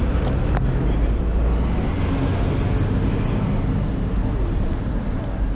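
Steady low rumble of wind and rolling noise on a handlebar-mounted action camera as a bicycle rides over paving slabs, with one sharp click about a second in.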